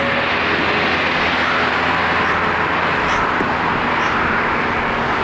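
Steady rushing outdoor background noise, swelling slightly about one and a half seconds in, with no single event standing out.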